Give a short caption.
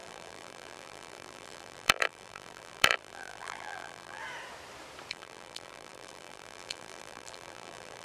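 Green tamarind pods being snapped and handled.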